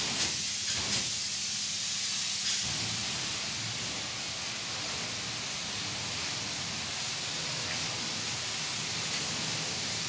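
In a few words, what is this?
spray foam gun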